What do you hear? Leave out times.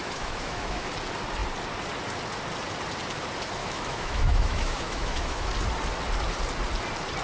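Heavy rain falling steadily on flooded ground, an even hiss of drops.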